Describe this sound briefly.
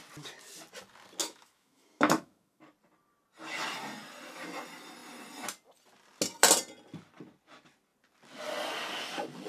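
Hand plane shaving along the long-grain edge of a wooden board.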